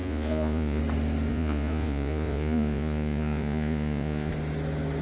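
Volkswagen-based Rialta motorhome's engine running steadily: a low, even hum.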